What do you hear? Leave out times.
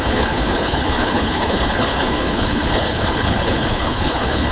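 The TBM 850's Pratt & Whitney PT6A turboprop and its MT propeller running steadily, heard from inside the cockpit: a constant dense rumble with a steady high turbine whine over it.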